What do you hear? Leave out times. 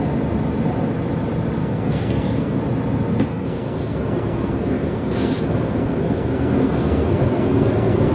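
Cabin noise inside a moving MAN A22 Euro 5 diesel city bus: a steady engine and road rumble.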